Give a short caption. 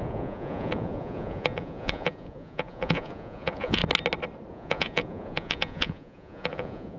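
Skiing at speed, with wind rushing over a helmet camera's microphone and a low rumble of skis running on snow.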